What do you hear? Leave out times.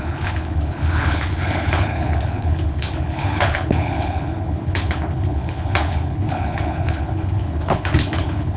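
Chinchilla Persian cat and her kittens eating chopped raw chicken and giblets from a metal plate.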